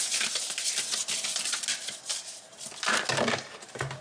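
A tarot card deck being shuffled by hand: a quick run of papery card clicks and riffles that thins out after about two seconds, then one louder slap of cards about three seconds in.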